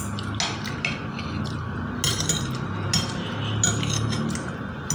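Metal fork and spoon clinking and scraping against a ceramic plate during a meal: about half a dozen sharp clinks, the loudest a little over two seconds in.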